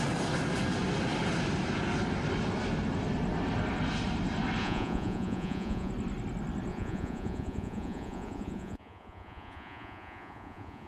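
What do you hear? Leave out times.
Boeing 737 jet engines: a 737 climbing out after takeoff.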